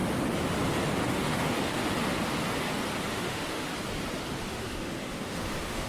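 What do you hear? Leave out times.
Ocean surf breaking on a beach.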